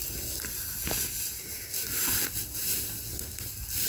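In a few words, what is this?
grass rustling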